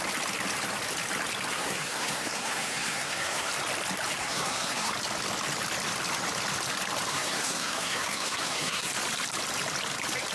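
A small stream running steadily, water spilling out of a stone culvert into a shallow pool, with a few faint knocks.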